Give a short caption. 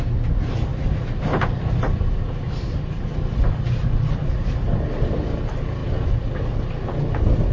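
Wind rumbling on the microphone aboard a small open boat, with scattered knocks from the crab-pot rope being hauled in by hand over the gunwale.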